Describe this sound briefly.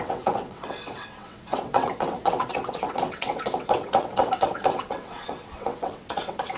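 Wire whisk beating a yogurt, egg and lemon juice mixture in a glass bowl.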